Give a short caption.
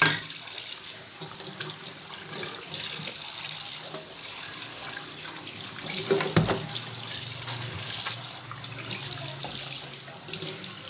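Tap water running into a sink as dishes are washed by hand, with several sharp clinks and knocks of dishes and utensils against each other.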